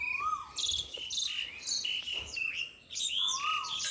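Several birds chirping and calling over one another: quick high chirps and trills, and a lower whistled note that rises and falls, heard once near the start and again about three seconds in.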